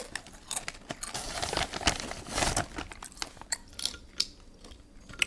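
A person crunching and chewing crispy root-vegetable chips, with irregular sharp crackles that are densest between about one and three seconds in.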